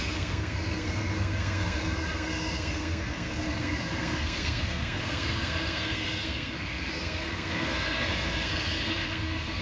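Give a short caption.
Freight train horn blowing the grade-crossing signal.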